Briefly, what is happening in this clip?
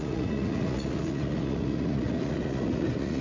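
A freight train's air horn sounding a series of blasts for a road crossing.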